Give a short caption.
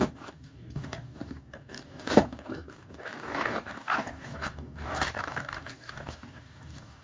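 Cardboard shipping package being torn open by hand: tearing and crinkling of cardboard and tape, with a few sharp knocks as the package is handled.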